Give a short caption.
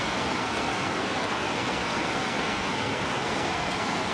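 Steady roar of Niagara Falls' water crashing into the gorge.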